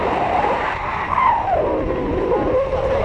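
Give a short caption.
Airflow buffeting the microphone of a camera on a selfie stick during a tandem paraglider flight, a loud, steady rushing with brief dips.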